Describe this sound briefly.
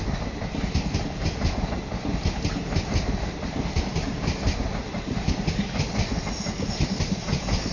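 Express train hauled by an ALCo WDG-3A diesel locomotive running past: the locomotive's engine chugging over the dense, steady clatter of wheels on rail joints.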